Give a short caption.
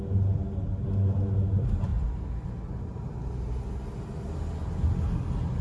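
Car tyres running over the grid-textured deck of a steel truss bridge, making a steady low hum with a rumble.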